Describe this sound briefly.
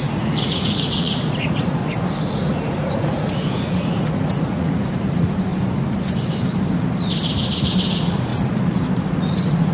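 Birds chirping.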